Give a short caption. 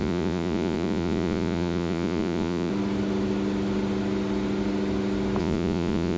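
A steady low hum of several fixed tones, unchanging throughout, with nothing else sounding.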